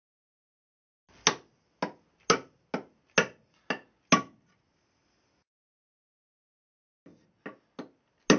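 Hammer blows driving a steel axe head down onto a new ash handle to seat it on the handle's taper: a run of seven hard strikes about two a second, a pause, then three lighter taps and one hard blow near the end.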